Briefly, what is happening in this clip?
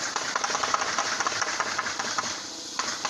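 A small engine runs steadily under repeated loud bursts of power-tool noise on a framing site.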